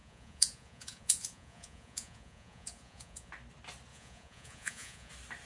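Vintage Japanese carbon-fibre balisong (butterfly knife) being handled: sharp, irregular metal clicks of the handles, latch and pivot knocking together, the two loudest about half a second and a second and a quarter in.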